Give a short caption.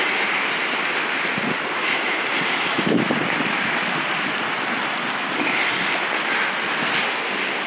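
Steady outdoor wind noise on a phone microphone in wet, snowy weather.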